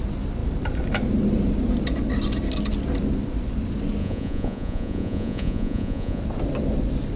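Light metallic clinks and taps as the loading gear of a black-powder muzzle-loading pistol is handled. There are a few single clicks and a quick cluster of clinks about two to three seconds in.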